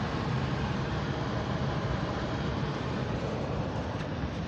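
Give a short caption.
A 2000 Chevy S-10 Blazer's heater blower fan runs steadily, pushing air out of the defroster vents along the base of the windshield, heard from inside the cab.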